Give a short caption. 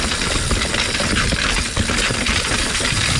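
Steel hardtail mountain bike (2020 Norco Torrent HT S2) clattering and rattling continuously as it is ridden fast down a rough, wet, rocky trail, with many small knocks and tyre noise on dirt and rock.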